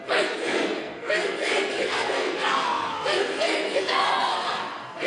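A young woman's voice shouting a speech in te reo Māori in a forceful, chant-like war-cry delivery, in phrases broken by short pauses.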